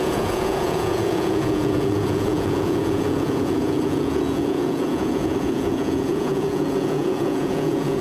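Ghost-train ride car rolling along its track through the dark ride: a steady, loud rail rumble with a continuous drone.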